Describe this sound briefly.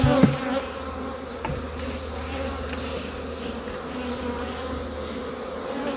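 Honey bees flying around an opened hive: a faint, steady hum of many bees, with the buzz of single bees passing close to the microphone.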